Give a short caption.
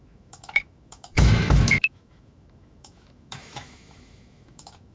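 Computer keyboard typing and mouse clicks.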